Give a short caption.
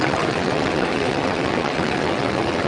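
Steady rush of a shallow, fast-flowing river running over rocks and rapids.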